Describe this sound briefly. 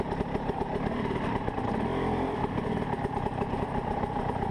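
KTM dirt bike engine running on the throttle over a rough trail, its pitch rising and falling as the rider opens and closes the throttle.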